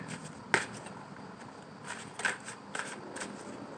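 A deck of fortune-telling cards being shuffled by hand, the cards slipping against each other with a few soft snaps, the sharpest about three-quarters of a second in.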